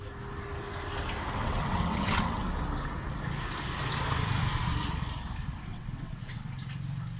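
Rain falling and dripping onto a wet street. A vehicle passes through the middle, its engine and tyre hiss swelling and then fading.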